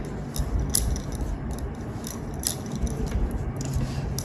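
Knitting needles clicking and tapping faintly as stitches are worked, in scattered light clicks over quiet room tone.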